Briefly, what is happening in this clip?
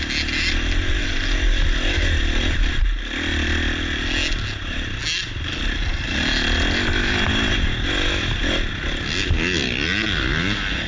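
Dirt bike engine running and revving up and down on a motocross track, with sharp knocks and rattles from the bike over the bumps.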